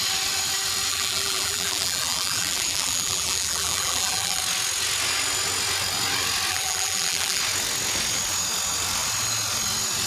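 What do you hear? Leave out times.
Align T-Rex 450 electric RC helicopter in flight: a steady high whine from its motor and gears over the whir of the rotor blades, wavering slightly in pitch as the pilot works the throttle. A ticking comes from a very slightly bent main shaft.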